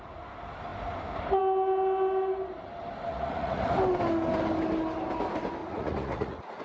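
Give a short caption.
WAP7 electric locomotive sounding its horn in three long blasts.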